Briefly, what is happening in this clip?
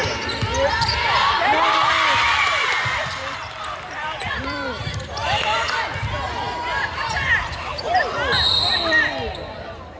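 Basketball game play on an indoor court: the ball bouncing on the floor amid players' and spectators' shouts and calls.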